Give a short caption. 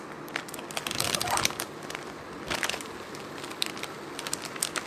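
Plastic food packaging crinkling and crackling in a dense run of sharp crackles as a vacuum-sealed pack of fresh noodles and a soup sachet are handled and opened.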